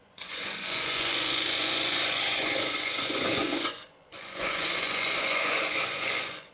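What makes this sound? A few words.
wood lathe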